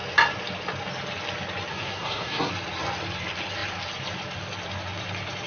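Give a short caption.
Mixed vegetables simmering and sizzling in a little water in a nonstick pan, stirred with a wooden spatula. Sharp knocks of the spatula on the pan.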